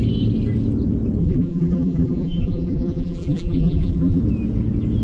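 Outdoor ambience: a steady low rumble with small birds chirping now and then, most often near the start.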